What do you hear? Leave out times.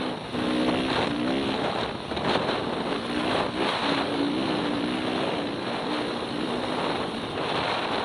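Dirt bike engine running hard at high speed, with heavy wind noise on the microphone. The engine note wavers.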